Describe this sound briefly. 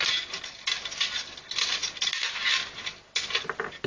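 Metal screws being turned out by hand from the locomotive's display board, giving a string of irregular small metallic clicks and clinks.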